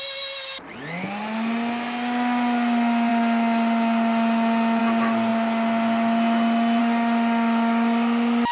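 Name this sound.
sander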